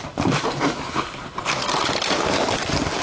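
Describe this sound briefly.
Rolled diamond painting canvas being unrolled and handled, its plastic cover film crinkling and rustling irregularly.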